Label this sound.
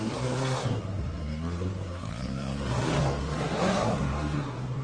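car engine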